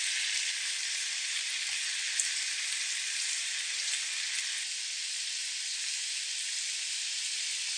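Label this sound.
frying pan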